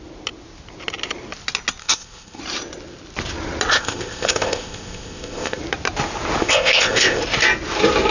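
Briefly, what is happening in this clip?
Metal gear being handled: irregular clinks, clatters and scrapes, in bunches with quieter gaps between them, as equipment is set out and assembled.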